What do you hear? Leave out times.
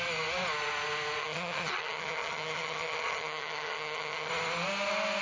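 DJI FPV drone's motors and propellers buzzing in flight, the pitch wavering up and down continually as the throttle changes.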